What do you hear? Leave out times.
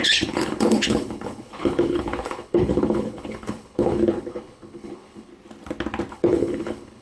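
Budgerigar scrabbling and playing on the plastic floor of its cage: scratchy rattles, small clicks and the rolling of its toy balls, with soft bird sounds in between.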